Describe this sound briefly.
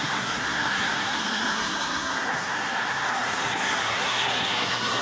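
Street traffic: city buses and cars passing, a steady mix of engine hum and tyre noise.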